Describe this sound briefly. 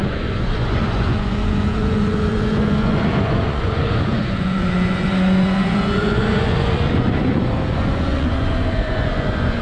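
2008 Honda CBR1000RR Fireblade's inline-four engine pulling hard while riding, its pitch climbing and dropping again and again with throttle and gear changes, over a heavy rush of wind noise.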